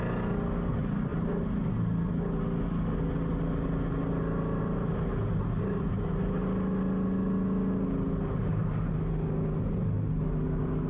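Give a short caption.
Ford Mustang GT's 5.0 L Coyote V8 with a loud dump exhaust, heard from inside the cabin at a steady cruise: a constant low exhaust tone that holds its pitch throughout.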